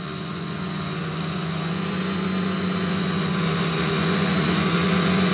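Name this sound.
drone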